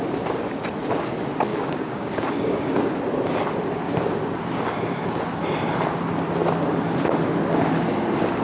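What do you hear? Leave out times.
Steady drone of distant highway traffic.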